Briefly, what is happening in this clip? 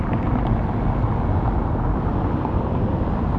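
Car driving with steady tyre and wind noise.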